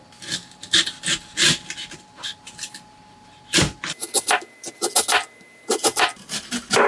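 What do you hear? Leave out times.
Kitchen knife slicing a peeled lotus root into thin rounds on a cutting board: crisp cutting strokes, each ending in a tap of the blade on the board, in short runs of a few strokes with brief pauses between.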